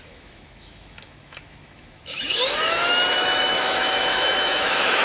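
Dibea D008Pro cordless handheld vacuum's brushless motor switched on about two and a half seconds in: it spins up with a rising whine, then runs steadily with a high whine and rush of air. Before it starts there are only a few faint handling clicks.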